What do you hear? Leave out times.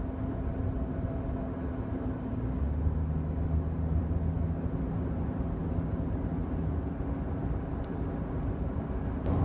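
Jeep Cherokee XJ driving at a steady cruise, heard from inside the cab.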